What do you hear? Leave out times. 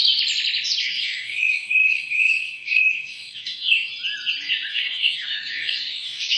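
Many birds chirping at once.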